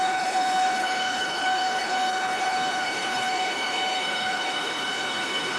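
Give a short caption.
Water released through a concrete dam's open crest gate, pouring into the plunge pool with a steady rushing sound. A constant warning tone, a steady siren-like note, sounds unchanged over the water throughout.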